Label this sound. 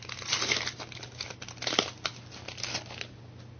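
foil wrapper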